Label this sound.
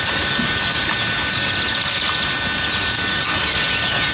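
outdoor ambience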